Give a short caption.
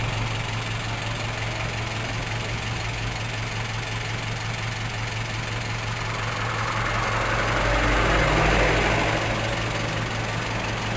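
KIA Pregio van engine idling at the tailpipe with an HHO fuel-saver kit fitted, a steady low exhaust note.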